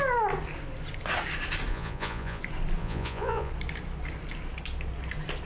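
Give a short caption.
Rescue kitten suckling at a milk bottle, with small wet clicks of sucking and chewing on the teat.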